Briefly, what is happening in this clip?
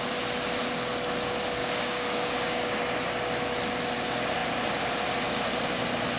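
Motorboat engine running steadily at planing speed, with the rush of hull and spray through the water.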